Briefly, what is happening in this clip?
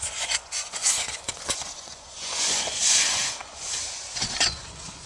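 Irregular rustling and scraping close to the microphone, with a few sharp clicks.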